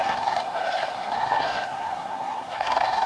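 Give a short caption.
Sandhill cranes calling.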